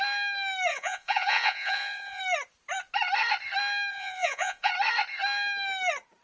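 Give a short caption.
Rooster crowing cock-a-doodle-doo, about five crows in quick succession, each ending in a falling pitch.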